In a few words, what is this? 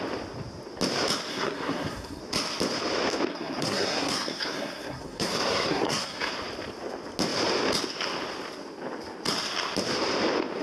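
firework battery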